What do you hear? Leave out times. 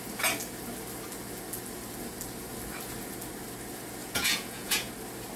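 Banana-and-flour fritter balls frying in hot oil in a pan, a steady sizzle. Three sharp clinks of a metal spatula.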